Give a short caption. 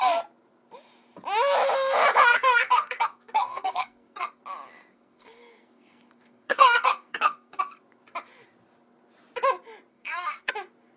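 Toddler laughing in repeated fits of high giggles.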